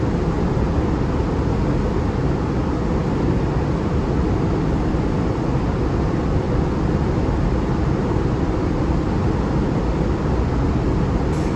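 Steady low background rumble of constant room noise, even throughout with no distinct events.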